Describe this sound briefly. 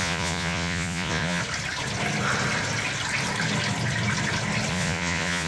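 Water from a garden hose running steadily over the roof and along a newly fitted metal rain gutter, a flow test of the gutter, which drips a little at a joint.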